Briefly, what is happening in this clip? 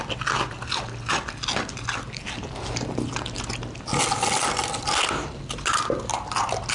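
A dog crunching and chewing hard, dry rusks: a close, steady run of sharp crunches.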